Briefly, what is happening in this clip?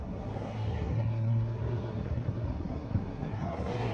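Vehicle engine and road noise while driving through traffic.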